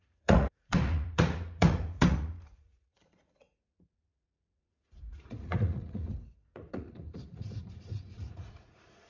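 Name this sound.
glass scraper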